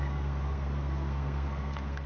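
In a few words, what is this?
engine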